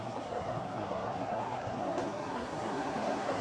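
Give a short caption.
City buses passing close by: engine and tyre noise that swells and eases as one bus moves off and an articulated bus comes past.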